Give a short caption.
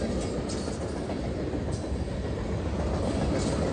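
Freight cars rolling past.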